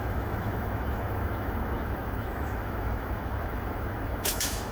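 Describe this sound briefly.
A slingshot shot from a Prime Fork Hooligan slingshot with Snipersling .5 flat bands.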